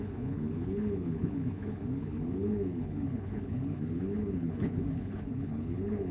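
CoreXY 3D printer's stepper motors whining as the print head traces circles, the pitch rising and falling in a smooth arch about every second and a half, over a steady low hum.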